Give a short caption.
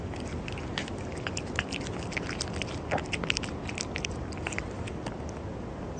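A cat eating wet food from a plastic tub up close: a quick run of wet chewing and lip-smacking clicks over a steady low background rumble.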